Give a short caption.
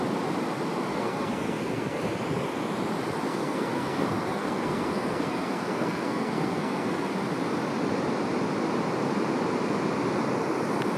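Sea surf washing onto a beach: a continuous, even hiss of breaking waves with no single wave standing out.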